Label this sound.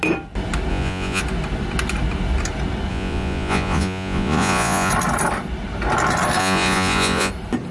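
toy truck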